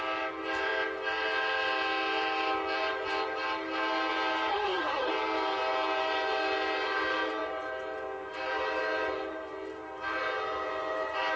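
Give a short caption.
Nathan K5LA five-chime air horn sounding its chord in long held blasts with a few short gaps.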